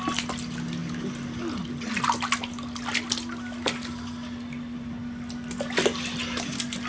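Water splashing and sloshing in a plastic baby bathtub, in small irregular splashes, over a steady low hum.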